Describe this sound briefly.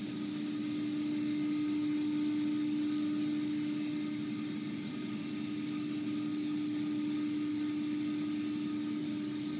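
A 1000-ton Engel ES10000/1000 hydraulic injection molding machine running, a steady machine hum with one strong constant tone and a slow rise and fall in loudness.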